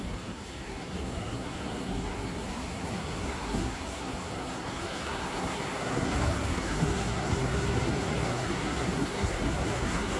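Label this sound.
river rapids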